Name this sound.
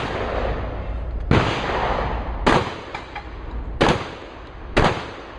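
shotgun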